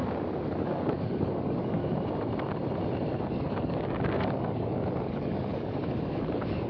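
Steady wind rush on a phone microphone while riding along a road, over the low, even rumble of the moving vehicle.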